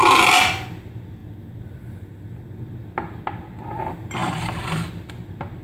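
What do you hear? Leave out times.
A knife sawing through a layered sandwich of soft bread and scraping on a glass cutting board.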